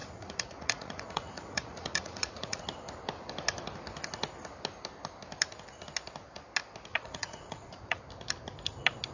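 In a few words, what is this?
clicks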